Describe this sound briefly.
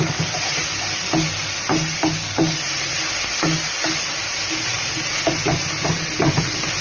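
Minced fish sizzling steadily as it fries in oil in a nonstick wok, with a spatula stirring it and clicking and scraping against the pan at irregular, frequent moments.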